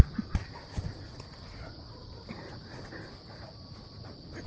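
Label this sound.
digging tool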